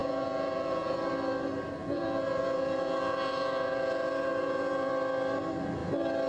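Diesel freight locomotive's air horn blowing long blasts with short breaks, a steady chord of several tones: one blast ends about two seconds in, the next lasts about four seconds, and a third begins near the end.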